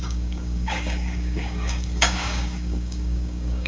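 Soft breathy puffs drawing on a tobacco pipe to bring a dying bowl back to life, with a puff about a second in and another just past two seconds, over a steady low hum.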